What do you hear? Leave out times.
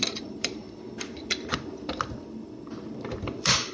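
Plastic battery cover of a Haier air-conditioner remote being slid on and snapped shut, a series of small plastic clicks and taps.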